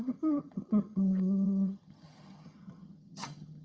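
A person humming a few short notes, ending in a held note, then a quieter stretch with a short click near the end.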